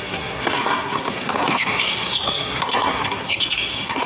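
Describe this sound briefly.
A hushed tennis-stadium crowd waits out a serve at match point.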